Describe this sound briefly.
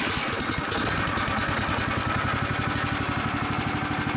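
The gas engine of a Woodland Mills HM130MAX band sawmill, a Kohler, has just been started cold on its electric starter with the choke on. It runs steadily with an even, rapid beat.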